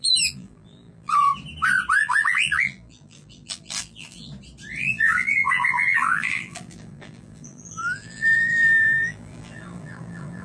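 White-rumped shama giving its mating calls: several short bursts of rapid, sweeping chattering notes, then one long whistle that rises and holds, followed by a quick run of ticking notes.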